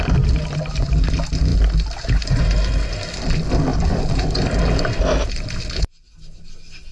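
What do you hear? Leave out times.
Underwater sound heard through an action camera's waterproof housing: water rushing and sloshing with a low rumble and an even hiss.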